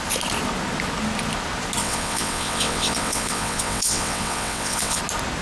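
Small, faint metallic clicks and taps of steel tweezers against the cylinder of an Abus EC750 dimple lock and its tiny pins, as the driver pins are picked out. The clicks come irregularly, one sharper than the rest a little past the middle.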